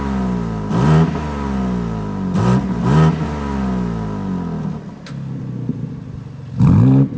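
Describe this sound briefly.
BMW G82 M4's twin-turbo 3.0-litre S58 inline-six, breathing through a Stage 2 Underground Exhaust valved exhaust, revved repeatedly while standing still.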